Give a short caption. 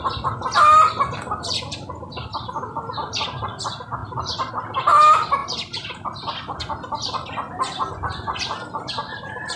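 Chickens clucking.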